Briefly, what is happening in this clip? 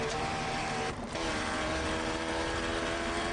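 Eagle Talon's four-cylinder engine heard from inside the cabin while being driven hard.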